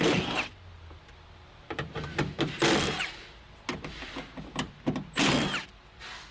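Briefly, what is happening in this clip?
Cordless electric ratchet spinning out the 10 mm bolts around a Nissan 350Z door's window regulator plate, one bolt at a time.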